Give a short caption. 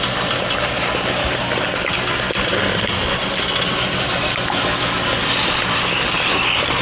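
Chopsticks clicking now and then against a porcelain bowl and a metal hot pot as someone eats, over the pot bubbling on its gas burner and a steady low hum.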